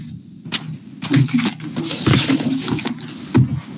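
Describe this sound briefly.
Handling noise coming through an open microphone on a video call: several sharp knocks and clicks.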